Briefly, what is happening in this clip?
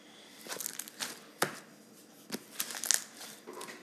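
Homemade glue-and-borax slime being squeezed and pulled apart by hand.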